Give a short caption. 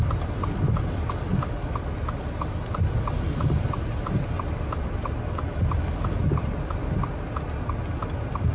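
Car's right-turn signal ticking in an even rhythm inside the cabin, over a low engine and road rumble with scattered thumps.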